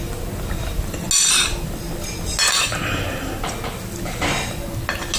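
Metal spoon scraping and clinking against a ceramic plate as it scoops up rice: several short scrapes, the loudest about a second in.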